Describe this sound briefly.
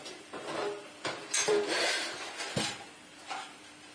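Thin sheet-metal parts of a foldable charcoal grill clanking and rattling as they are handled, in irregular knocks and short clatters.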